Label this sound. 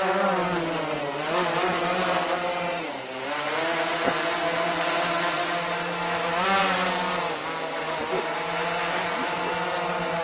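drone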